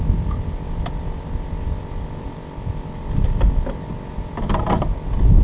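Spinning fishing reel working, with light mechanical clicks and ticks over a low rumble.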